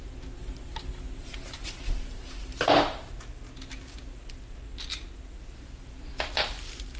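A flathead screwdriver and metal transmission parts scraping and clinking as a part is pried loose. There are small ticks and two louder scraping clanks, one about two and a half seconds in and one near the end.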